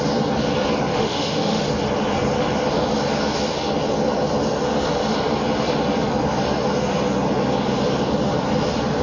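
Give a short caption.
MV-22 Osprey tiltrotor's two turboshaft engines running steadily on the ground with the proprotors turning: a loud, even turbine drone carrying several held tones, with no change in pitch or level.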